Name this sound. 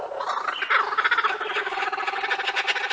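animal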